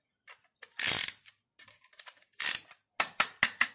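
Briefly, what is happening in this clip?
Sharp metallic clicks and clacks of tools and engine parts being handled while a piston ring compressor is fitted round a new piston.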